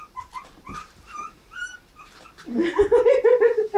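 Three-week-old puppies squeaking in short, high whimpers, several in quick succession. This is followed by a much louder, pulsing voice-like sound for the last second and a half.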